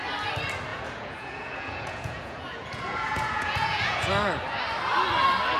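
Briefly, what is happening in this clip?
Indoor volleyball gym sound: players' and spectators' voices over hall echo.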